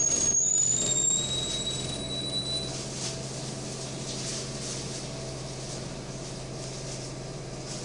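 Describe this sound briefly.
Scania N230UD double-decker bus's diesel engine heard from the upper deck: it runs down and settles to a steady idle.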